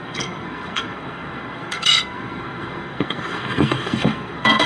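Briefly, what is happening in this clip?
Plates and eating utensils being handled, clinking and knocking against each other in irregular strikes, some with a short ringing tone.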